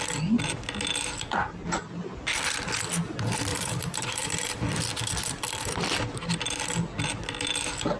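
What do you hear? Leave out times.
Loose plastic Lego bricks clattering and clicking as hands rummage through a pile and fit bricks together. The sound comes in busy spells of dense rattling.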